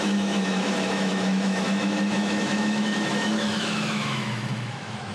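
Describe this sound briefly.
Turbocharged Farmall super stock pulling tractor engine running flat out under load.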